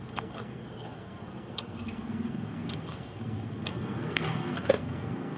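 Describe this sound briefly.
A motor vehicle engine hums steadily in the background, with scattered light clicks of chopsticks against a plate.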